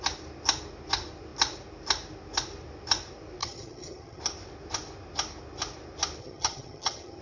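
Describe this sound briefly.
Kitchen knife slicing a cucumber on a cutting board.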